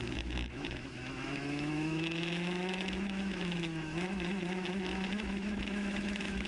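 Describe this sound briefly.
Rotax Max 125cc two-stroke kart engine at racing speed, revving up along the straights and dropping off sharply for each corner, several times over, with wind rumble on the onboard microphone.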